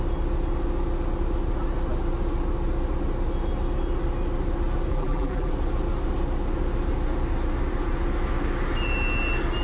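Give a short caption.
City bus engine running steadily.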